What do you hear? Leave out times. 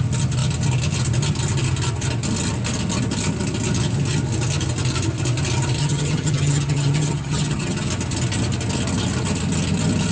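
1969 Chevrolet Camaro Z/28's 302 small-block V8 running at idle with a rough, uneven note.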